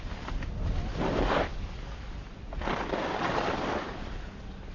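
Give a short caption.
Skis carving linked turns on snow.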